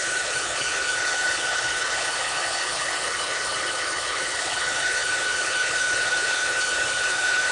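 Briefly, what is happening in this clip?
A few light clicks of tools and paper being handled.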